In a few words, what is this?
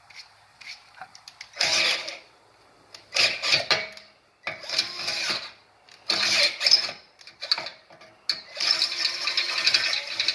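drill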